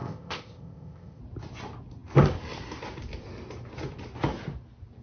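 Small cardboard boxes being handled and set down on a cardboard carton: a few light knocks, with one louder thump about two seconds in.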